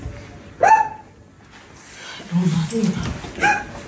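A woman crying: one short, high sob that falls in pitch about a second in, then lower sobbing whimpers in the second half.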